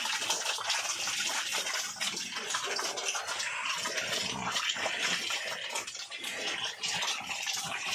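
Several pigs feeding from a trough of wet feed: a continuous wet slurping and chomping.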